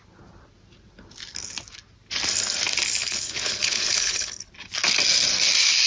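Small plastic diamond-painting drills poured out of a plastic bag into a container, a dense rattling rustle that starts about two seconds in, breaks off briefly just before the five-second mark, then resumes.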